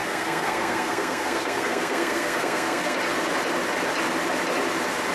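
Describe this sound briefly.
A metal-cutting machine tool starts with a couple of knocks and runs steadily, ready to cut a lip off a motorcycle engine part.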